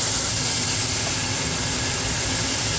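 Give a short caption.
A few knocks over a low background.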